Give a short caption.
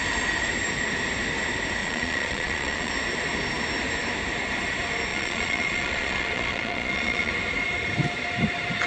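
Siemens Velaro TR high-speed electric train running slowly through station tracks with a steady high-pitched squeal over a low rumble.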